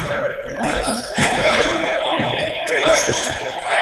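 Dodgeballs hitting and bouncing on a hardwood gym floor: a series of irregular thuds, with players' voices in the background.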